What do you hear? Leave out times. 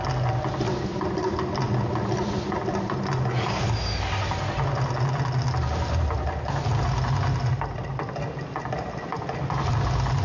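Mirage volcano eruption show.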